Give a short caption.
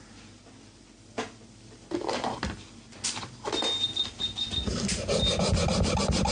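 Rapid back-and-forth rubbing of a printed circuit board with a cloth, wiping dark flux residue off around freshly soldered connector pins.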